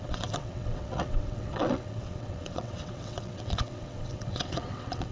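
Foil wrapper of a trading-card pack being handled and torn open, then the cards inside being handled: scattered soft crinkles and clicks, loudest about one and a half seconds in, over a low steady hum.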